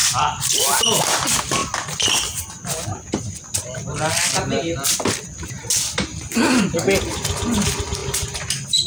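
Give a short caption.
Badminton rally.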